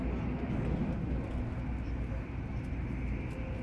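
MTR Airport Express train running, a steady low rumble heard from inside the passenger car.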